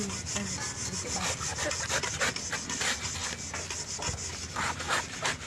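Repeated rough scraping strokes of a blade working on a freshly opened green coconut, coming irregularly several times a second.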